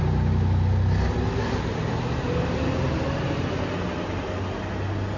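JR Shikoku limited-express diesel train pulling out of the station, its diesel engines running with a steady low hum. The low hum eases about a second in, and a faint rising whine follows as the train gathers speed.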